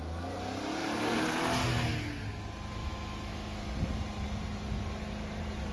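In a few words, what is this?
truck engine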